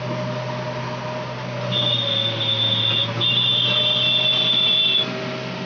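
JCB 3DX backhoe loader's diesel engine running steadily, heard from inside the cab. From about two seconds in, a loud high-pitched whine sounds over it twice with a short break, stopping about a second before the end.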